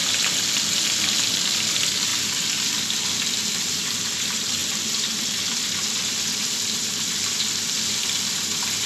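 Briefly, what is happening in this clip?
Flour-coated chicken pieces frying in hot oil in a stainless steel pan: a steady sizzle with fine crackles.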